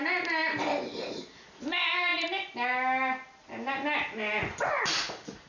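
A child's high-pitched voice making a run of short, wordless squeals and whimpering cries that slide up and down in pitch.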